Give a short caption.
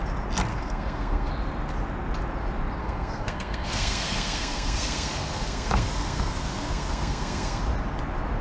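Large steel snap ring being worked into its groove in a Chrysler 62TE transmission's input clutch drum with snap ring pliers: scattered sharp metallic clicks and scrapes over a steady low hum. The ring is a stiff fit and takes a struggle to seat.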